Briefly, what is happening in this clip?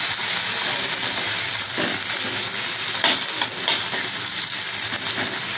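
Sliced onions sizzling in hot oil in a metal kadhai, with a steady hiss, as they are stirred with a metal spoon.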